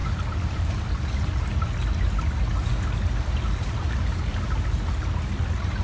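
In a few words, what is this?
creek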